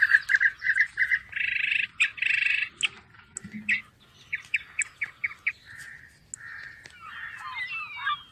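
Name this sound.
bird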